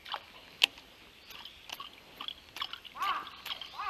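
Pencil popper lure jerked across the water surface with the rod, giving short sharp splashes, the loudest just under a second in. From about three seconds in, a bird calls over and over, each call rising and falling in pitch.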